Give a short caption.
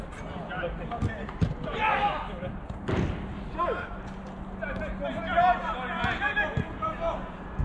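Players calling out during a small-sided football game, with scattered sharp thuds of the ball.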